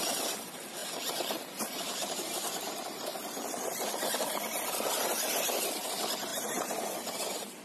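Toy radio-controlled off-road truck driving fast over dirt and dry leaves: its small electric motor and gears whir while the tyres crackle through the leaf litter, the sound swelling and easing as it speeds up and turns.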